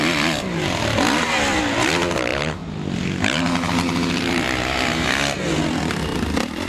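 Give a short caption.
Motocross bike engines running and being revved, the pitch rising and falling again and again.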